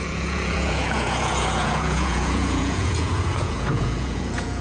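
A motor vehicle passing on the street, its low rumble swelling to a peak about two seconds in and then easing off. A few light clicks follow near the end as the metal knob of a wooden gate is handled.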